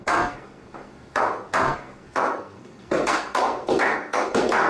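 A slow clap by a small group: single hand claps about half a second to a second apart, then from about three seconds in more hands join and the claps come faster and closer together.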